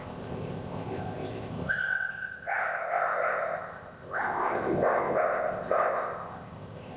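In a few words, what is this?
dog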